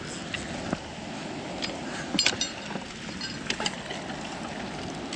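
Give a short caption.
Steady rush of river rapids with wind on the microphone, broken by a few sharp clicks and knocks of fishing gear being handled.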